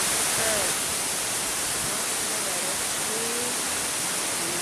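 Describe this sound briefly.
Asik-Asik Falls, a wide curtain of many streams pouring down a cliff onto rocks and white-water rapids, making a steady, loud rush of falling water.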